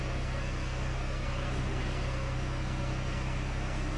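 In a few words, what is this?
engine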